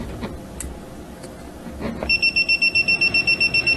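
Mustool MT11 multimeter's beeper sounding a rapid, high-pitched beeping, about seven beeps a second, starting about two seconds in: the meter's live-wire function signalling that the red probe has found live voltage. Before it, a few faint clicks from handling the probe.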